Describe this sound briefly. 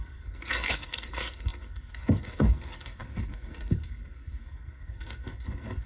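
Cordless drill-driver toe-screwing a wooden stud.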